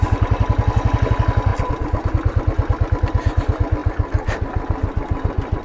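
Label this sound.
motorcycle engine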